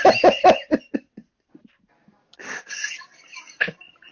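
A man's hearty laughter in quick rhythmic bursts that trails off after about a second, followed by breathy, cough-like exhalations with one sharper cough-like burst near the end.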